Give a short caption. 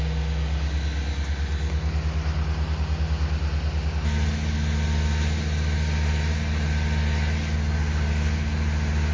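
Heavy diesel engine of the concrete pumping and delivery trucks running steadily, a low drone with a fast even pulse.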